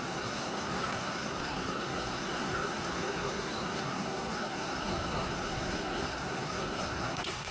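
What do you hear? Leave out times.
Handheld craft heat tool running steadily, a motor hum under rushing air, drying a wet Brushos colour wash on card.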